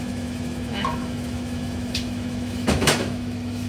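Minced meat frying in a pan over a steady kitchen hum, then two sharp knocks in quick succession about three seconds in, like a cupboard door or a pot being knocked.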